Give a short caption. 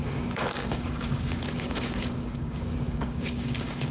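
Thick matted hair being torn and pulled off a Shark Ion RV700 robot vacuum's clogged roller brush by gloved hands: faint, scattered ripping and crinkling.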